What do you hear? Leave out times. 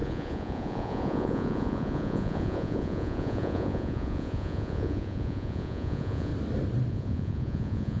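Freight train tank cars rolling past underneath: a steady rumble of steel wheels on the rails.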